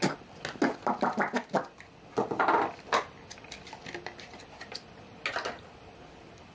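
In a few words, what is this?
clicks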